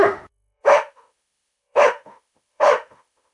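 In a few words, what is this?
dog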